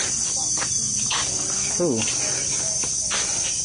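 A steady, high-pitched chorus of insects chirring without a break.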